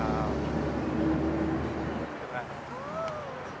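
Low rumble of road traffic that drops away a little over two seconds in, with people's voices over it.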